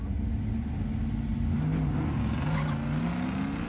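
Camaro ZL-1 tribute's all-aluminium 427 V8 accelerating hard down a drag strip, its exhaust note rising steadily in pitch.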